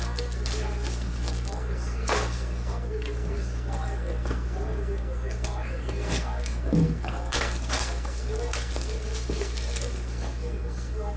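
Small cardboard trading-card boxes being handled and opened: a few short sharp taps and tears, about five, spread through the middle, over a steady low hum and faint background talk.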